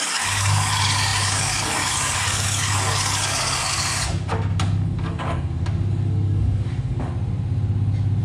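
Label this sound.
spray gun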